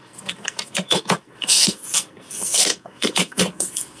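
A paper trimmer cutting cardstock: a run of sharp clicks and taps as the card and the blade carriage are set against the rail, and two short raspy swishes about halfway through as the blade slides along its track.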